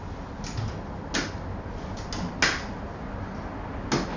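Aluminium underarm crutches and a walking cast knocking on a hardwood floor as someone crutches along: about five sharp, uneven knocks.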